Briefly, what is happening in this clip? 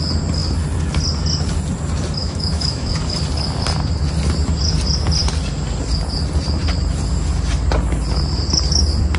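Crickets chirping.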